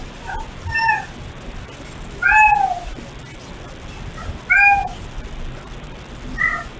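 A kitten meowing: about five short, high meows, each rising and then falling in pitch, the loudest about two and a half and four and a half seconds in.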